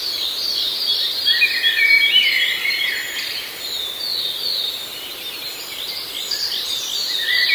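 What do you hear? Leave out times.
Songbirds singing.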